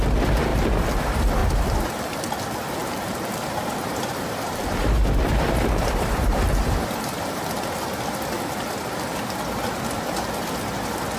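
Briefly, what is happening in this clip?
Steady rain falling.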